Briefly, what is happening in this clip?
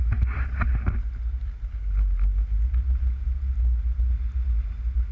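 Wind of about 15 mph buffeting an action camera's microphone on a small skiff trolling across choppy water, a heavy, uneven rumble.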